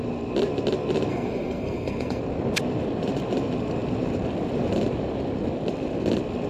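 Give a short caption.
Dirt bike engine running while ridden over rough trail.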